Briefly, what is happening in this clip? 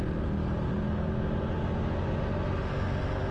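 Motorcycle engine running under way, its pitch shifting as the speed changes, over a low wind and road rumble.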